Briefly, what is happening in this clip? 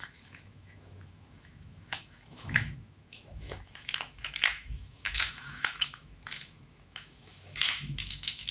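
Small plastic interlocking building blocks clicking and rattling as they are pressed together and handled, in irregular clusters of sharp clicks.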